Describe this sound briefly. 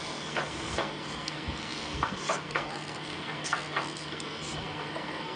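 Wood lathe running with a wooden chair-leg blank spinning as it is worked by hand, a steady scraping sound over the steady hum of the lathe motor, with scattered small clicks.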